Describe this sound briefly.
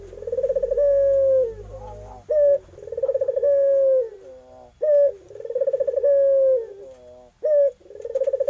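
A young puter Irak collared dove cooing over and over.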